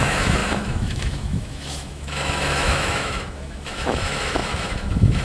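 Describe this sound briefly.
Wind buffeting the microphone of a camera skiing down a slope.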